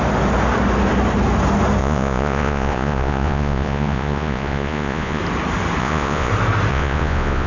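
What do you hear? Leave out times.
Steady rush of a fast-flowing river with road traffic passing in the background.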